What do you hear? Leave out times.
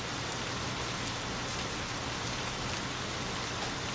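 Steady rain falling, an even, dense patter with a few faint single drop ticks.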